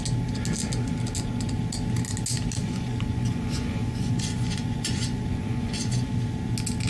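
Scattered small clicks and taps of the Kershaw Blur folding knife's handle parts and steel liner being handled and fitted together, with one sharper click a little under two and a half seconds in.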